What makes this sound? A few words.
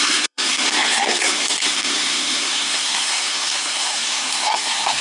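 palm leaves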